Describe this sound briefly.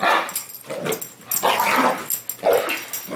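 A puppy growling and barking in rough play, mouthing at a person, in several short bursts.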